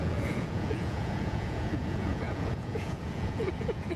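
Steady low road and engine rumble heard from inside a moving car's cabin.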